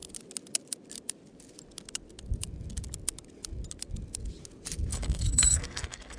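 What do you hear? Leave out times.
Lightweight aluminium camp-cot poles clicking, clinking and scraping as the sections are handled and fitted together, with dull low bumps of handling.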